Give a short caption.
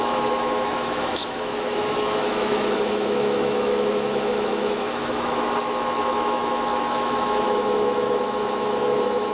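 Milling machine spindle running in back gear, a steady gear whine, while a countersink is fed down into soft copper.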